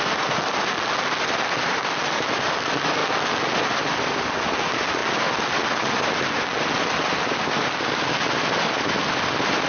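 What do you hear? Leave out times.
Many long strings of Chinese firecrackers going off together: a dense, unbroken crackle of rapid small bangs, steady in level.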